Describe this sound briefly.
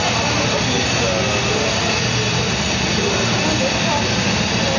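Steady jet-engine noise played over loudspeakers for a model airliner at a miniature airport, with the murmur of visitors' voices underneath.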